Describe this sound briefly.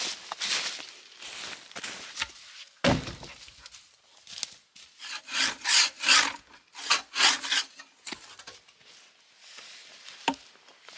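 Timber being worked by hand.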